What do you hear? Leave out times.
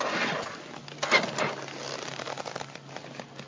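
Electric motor and gearbox of a 6-volt children's ride-on car whirring in four short bursts as it is driven and steered by its radio remote, with a faint steady hum between bursts. The repaired remote-control receiver is responding.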